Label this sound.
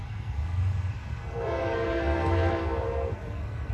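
train horn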